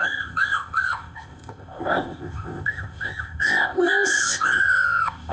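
Seventeen-day-old black Labrador retriever puppies crying: a run of short high-pitched squeaks, about three a second, then more cries mixed with some lower-pitched ones, and one long falling whine near the end.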